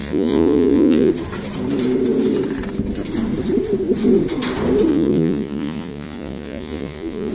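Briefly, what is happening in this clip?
Pigeons cooing over and over in low, rolling phrases: the courtship coo of a cock Valencian pouter (buchón valenciano) pressing a hen.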